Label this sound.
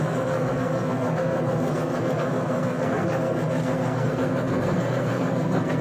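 vegetable slicer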